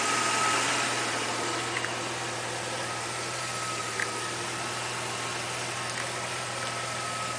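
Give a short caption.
Car engine idling steadily, a constant low hum under a thin, steady high whine.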